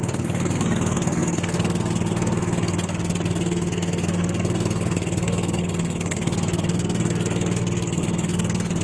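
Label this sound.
boat engine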